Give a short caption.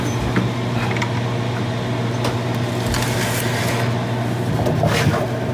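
Handling noises at a workbench.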